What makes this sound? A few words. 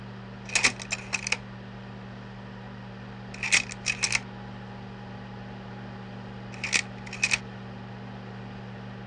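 projector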